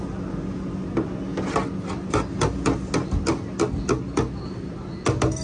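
A metal scraper blade knocking sharply on a stainless-steel counter while a thin dough sheet is worked, about three taps a second. There are two runs of taps, with a short pause a little past halfway, over a steady low background hum.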